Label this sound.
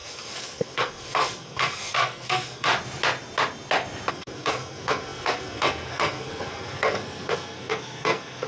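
spoon on pan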